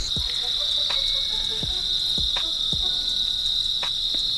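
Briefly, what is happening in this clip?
A chorus of crickets chirring steadily, a high even drone, with a few faint ticks scattered through it.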